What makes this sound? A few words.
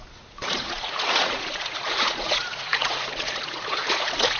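river water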